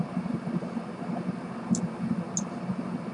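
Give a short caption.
Computer mouse button clicking: two single clicks.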